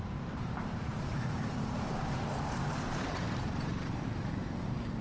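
Road traffic: a steady low engine hum, with a passing vehicle swelling loudest about three seconds in.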